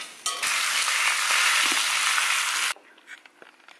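Meat sizzling in a hot pan: a loud, steady hiss that cuts off suddenly about three seconds in. A few faint clicks and taps of dishes follow.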